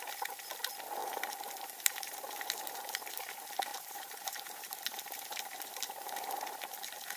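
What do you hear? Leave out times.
Underwater reef crackle.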